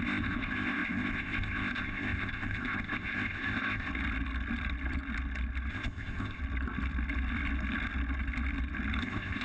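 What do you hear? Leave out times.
Mountain bike riding along a dirt and leaf-covered forest trail, heard through a camera mounted on the bike as a steady loud rumble of tyre and frame vibration.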